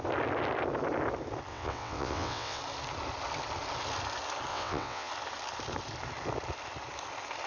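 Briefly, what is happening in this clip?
Wind buffeting the handheld camera's microphone while riding the electric bike.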